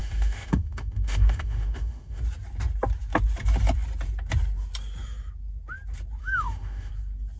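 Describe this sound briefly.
Cardboard takeout box being opened and a wrapped sandwich handled.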